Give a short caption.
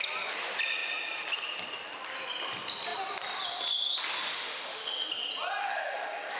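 Badminton rally on a wooden hall court.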